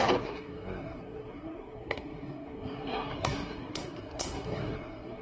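Plastic LEGO Technic parts being handled and snapped together: a rustle of pieces at the start, then several sharp clicks as friction pins are pressed into a lift arm.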